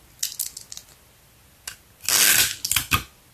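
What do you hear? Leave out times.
Plastic-film piping cone filled with paint being rolled and squeezed in the fingers: faint crinkles and ticks.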